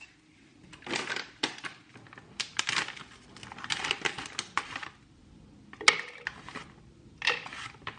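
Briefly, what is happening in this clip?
A plastic bag of frozen mixed berries being handled and pulled open, crinkling in two long stretches.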